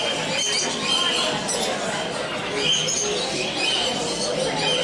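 Caged finches giving short, repeated chirps over a steady babble of crowd voices.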